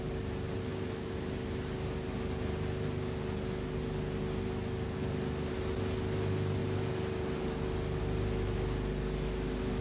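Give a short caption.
Steady hiss with a constant hum tone underneath: background noise of an old film transfer, with no sound from the work shown.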